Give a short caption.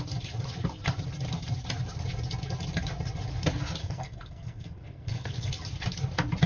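Tap water running into a stainless steel kitchen sink while a hand scrubs the basin around the drain, with many small clicks and rubbing sounds from the scrubbing.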